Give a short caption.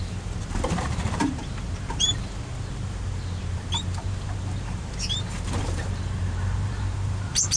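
Small aviary finches giving short, high chirps, with wings fluttering several times as birds fly about. A steady low hum lies underneath.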